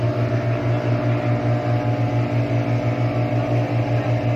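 Boat engine running steadily under way, a loud, even low throb of several beats a second with water and wind noise over it.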